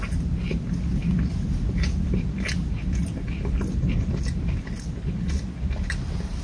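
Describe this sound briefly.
A person biting into and chewing a mouthful of sub sandwich: faint, irregular soft crunches and wet mouth clicks over a low steady hum.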